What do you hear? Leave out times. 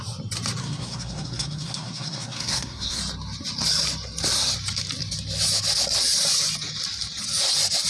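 Dry cement powder being rubbed by hand and poured from a plastic bowl into a tub.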